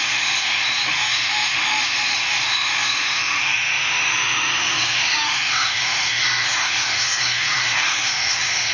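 Dremel rotary tool spinning a Scotch-Brite abrasive pad against a metal pan to polish it: a steady motor whine with the scrub of the pad on the metal. The pitch rises a little about three and a half seconds in and drops back about a second and a half later.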